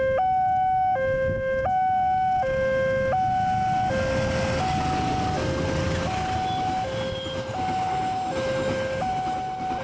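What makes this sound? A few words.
crossing alarm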